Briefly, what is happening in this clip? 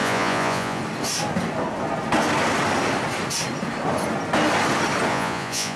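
Forge-shop machinery running with a steady mechanical din.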